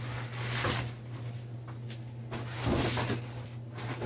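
A large cardboard shipping box being handled and set down on the floor: a light knock about a second in, then a heavier thump about three seconds in, with cardboard rustling around them.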